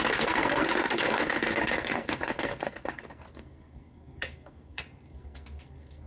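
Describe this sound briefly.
A few sharp metal clinks.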